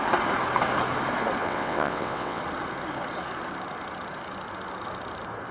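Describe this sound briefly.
Street traffic: a motor vehicle's engine running and slowly fading away, with voices in the background.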